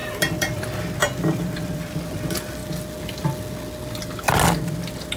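Rice-flour batter for chitoi pitha sizzling faintly in a cast-iron chitoi mould, with small crackles. About four and a half seconds in, a knife scrapes briefly and loudly against the pan as a cake is prised out.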